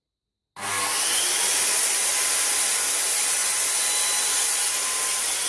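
Corded circular saw starting about a second in and running loud and steady as it crosscuts a wooden jig bar to length.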